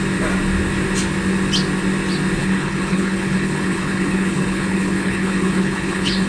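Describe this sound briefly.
Steady low hum at an even level, with a few faint, short high chirps scattered through it.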